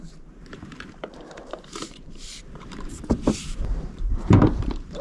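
Scattered clicks and rustling of fishing tackle being handled in a small boat while a hooked trout is played alongside, with a few short bursts of hiss and one heavy thump about four seconds in.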